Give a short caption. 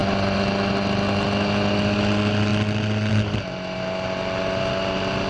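Formula Ford 1600 racing car's Ford Kent four-cylinder engine pulling hard at full throttle, heard close from the car, with wind rushing past.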